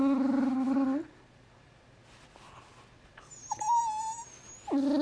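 Dog growling over a chew bar it is guarding: a long, steady growl at the start, a short high whine about three and a half seconds in, and another growl starting near the end.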